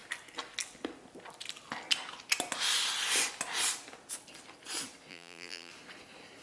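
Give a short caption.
Close-miked eating: biting and chewing meat off a braised pork rib, with frequent small clicks and clinks of chopsticks and dishes against a stainless steel bowl.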